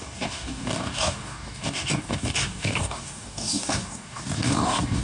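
A dog breathing hard in short, irregular bursts as it runs back with a tennis ball in its mouth, the loudest burst near the end.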